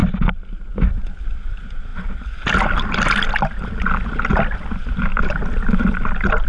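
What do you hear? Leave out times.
Lake water splashing and sloshing right at the camera as a person wades and swims, coming in surges with knocks and a low rumble from the camera being handled.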